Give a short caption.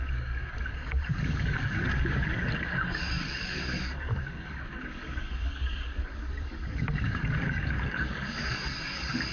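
Scuba diver breathing underwater through a regulator.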